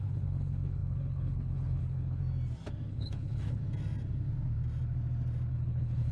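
Tractor engine running steadily, heard from inside the cab, its low drone dropping away briefly twice, about two and a half seconds in and again near the end, with a sharp knock at the first dip.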